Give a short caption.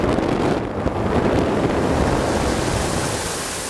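Large RC sport jet's model turbine engine running at power: a loud, steady rushing noise with wind on the microphone.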